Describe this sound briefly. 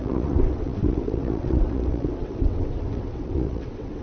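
Low, uneven rumbling and rustling from a cardboard vacuum-tube box and a glass preamp tube being handled close to the microphone.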